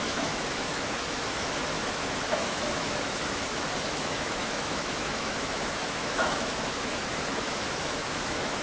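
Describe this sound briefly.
Steady rainfall.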